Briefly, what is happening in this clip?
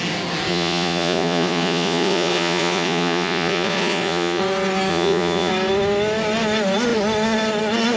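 Small two-stroke youth motocross engine heard from an onboard camera on the bike, revving up and down as the rider works the throttle and shifts through the ruts.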